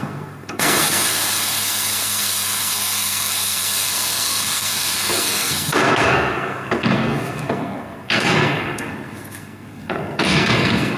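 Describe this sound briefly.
SICE S300 tyre changer in use.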